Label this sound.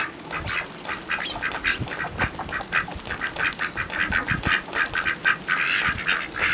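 waterfowl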